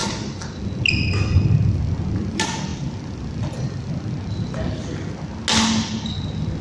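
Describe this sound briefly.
Badminton rackets striking a shuttlecock in a rally.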